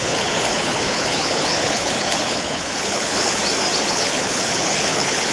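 Steady rush of a swollen, fast-flowing river in flood. A bird twitters faintly twice, a second or so each time.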